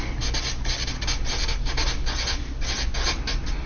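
Felt-tip marker writing on paper: a run of short strokes as words are written out.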